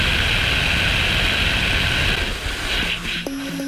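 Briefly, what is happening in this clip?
Steady rush of wind and the engine and propeller of a small single-engine plane, heard through the open jump door, with the wind blowing on the microphone.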